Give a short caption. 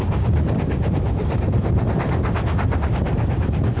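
Steam locomotive working hard, its exhaust beats coming fast and even over the low rumble of the train, heard from an open carriage window.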